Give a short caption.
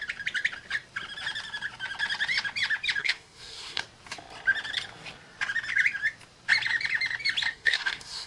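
Marker tip squeaking on glossy cardstock as it is worked in quick short colouring strokes, coming in runs of rapid squeaks with brief pauses between them.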